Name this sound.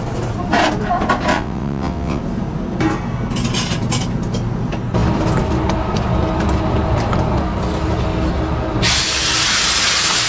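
sizzling meat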